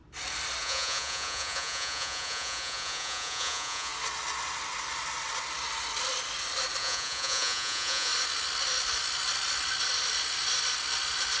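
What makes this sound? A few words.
toy car motor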